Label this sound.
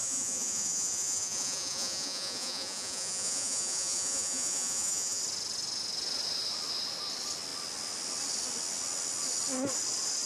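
insects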